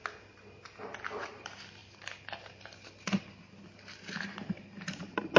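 Folded paper rustling and crinkling as it is handled, with scattered small clicks and a few sharper knocks near the end.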